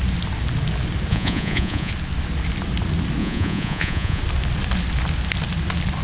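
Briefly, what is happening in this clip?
Diced bacon, vegetables and eggs frying in a cast iron skillet over campfire embers, a steady sizzle full of little pops and crackles, with a wooden spatula stirring and scraping in the pan.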